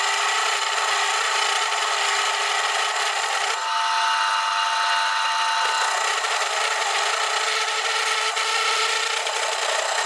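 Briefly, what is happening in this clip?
A metal lathe turning a steel workpiece while a homemade brazed-tip parting tool cuts a groove into it: a steady high ringing over a hiss.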